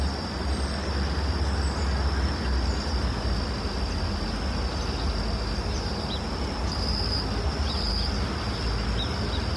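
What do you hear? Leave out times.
Steady low rumble under a high, steady insect chirring.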